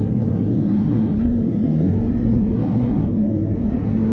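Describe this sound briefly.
Kawasaki KFX 700 quad's V-twin engine running under throttle at steady revs.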